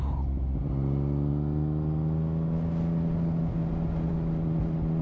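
Yamaha XSR motorcycle engine pulling away, its note rising over a couple of seconds and then holding steady, over a constant low wind rumble on the rider's microphone. There is a short click right at the start.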